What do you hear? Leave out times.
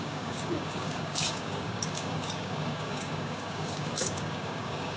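Scattered sharp metallic clicks and taps of a cooking utensil against a frying pan of yakisoba noodles, over a steady low hiss.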